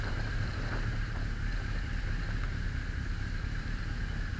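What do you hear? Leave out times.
Honda X4 motorcycle's inline-four engine running at low speed, a steady low rumble with hiss over it.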